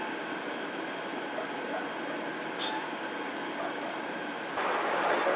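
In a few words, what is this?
scraper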